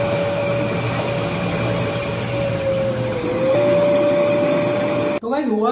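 Agaro wet-and-dry vacuum cleaner running and sucking water up through its hose, a steady motor whine over rushing air. The whine dips slightly, then steps up in pitch and gets louder about four seconds in, and the sound stops suddenly near the end.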